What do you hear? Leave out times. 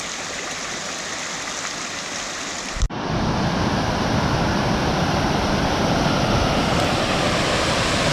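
Steady rushing of a rocky creek flowing over stones and small cascades.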